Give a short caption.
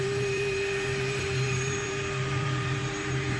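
ATC CNC router spindle running with a steady whine while routing a panel profile into a door blank, over the rush of air through its dust-extraction hood. A lower drone under it comes and goes as the cut goes on.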